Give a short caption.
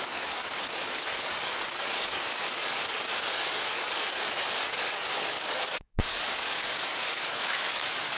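A steady chorus of crickets and other insects.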